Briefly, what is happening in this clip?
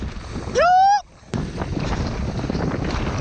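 Wind buffeting a helmet camera's microphone and a downhill mountain bike rattling over a dry dirt trail at speed.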